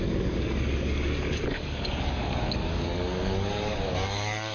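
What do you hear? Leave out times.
Motor scooter engine running on a street.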